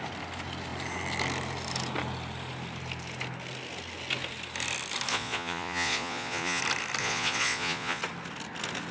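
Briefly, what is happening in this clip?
Giant 3D-printed plastic RC vehicle driving about on asphalt: its drive motors and printed gears whirring and clattering, with tyres scuffing and scattered clicks and knocks from the plastic parts.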